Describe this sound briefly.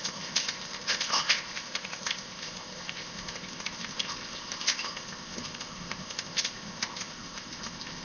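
Hot oil sizzling and crackling in a frying pan as an egg fries, growing denser and louder over the stretch, with sharp clicks and taps of a utensil in the pan.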